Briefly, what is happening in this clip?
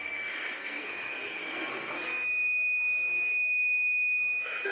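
Voices in a crowded room heard through a steady, loud rushing noise. Thin, high, held tones come and go several times.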